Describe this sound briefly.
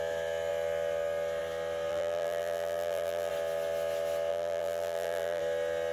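A steady hum made of several fixed pitches that hold unchanged throughout.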